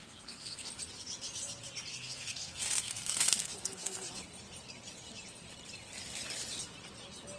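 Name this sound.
rustling vegetation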